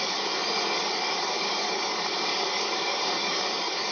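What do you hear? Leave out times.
Small JetCat 160SE model jet turbine running steadily on the ground, heard from inside the model's cockpit: an even rushing whine with high whistles that drift slowly up and down in pitch, with no spool-up.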